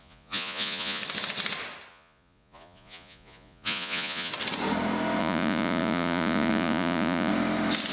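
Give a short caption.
Pneumatic impact wrench hammering lug nuts down on a truck wheel.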